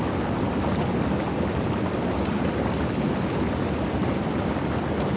Soundscapes > Nature
Ambiance Hot Spring Furnas Caldeiras Loop Stereo 03
Hot Spring - Close/Medium Recording - Loop Recorded at Furnas (Caldeiras), São Miguel. Gear: Sony PCM D100.
ambience, azores, boiling, bubbling, bubblingwater, caldeiras, environmental, fieldrecording, furnas, geothermal, hissing, hotspring, hotsteam, loop, natural, nature, outdoor, portugal, relaxation, saomiguel, soundscape, steam, stereo, thermal, vapor, water